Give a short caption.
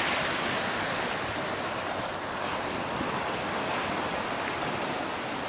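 Ocean surf washing ashore, with wind buffeting the microphone.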